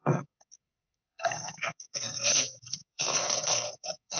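Masking tape being peeled off a freshly painted barn quilt board and crumpled in the hand. One short pull comes first, then a run of longer, noisy pulls from about one and a half seconds in.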